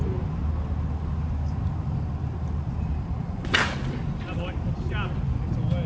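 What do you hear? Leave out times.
A softball bat striking a pitched slowpitch softball.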